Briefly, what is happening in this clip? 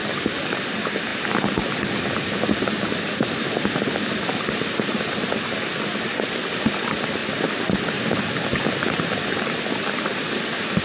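Soft monsoon rain falling on forest foliage: a steady hiss with many separate close drops ticking and dripping, coming a little more often later on.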